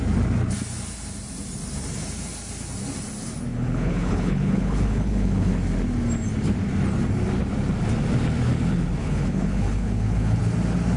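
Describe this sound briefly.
Route minibus engine and road noise heard from inside the cabin while driving, the engine pitch rising and falling as it pulls away and changes speed.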